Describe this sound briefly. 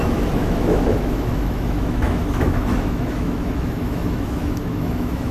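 Kawasaki Nippon Sharyo C751B metro train's sliding passenger doors closing.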